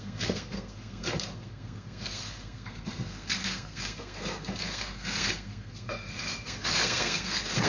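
Empty cardboard boxes rustling, scraping and bumping in irregular bursts as a dog noses into them and shoves them across a concrete floor, busiest near the end with a sharper knock as a box tips over.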